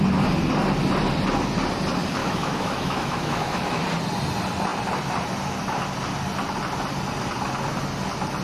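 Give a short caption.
Large diesel generator-set engine running steadily, a constant loud machine hum with no change in speed.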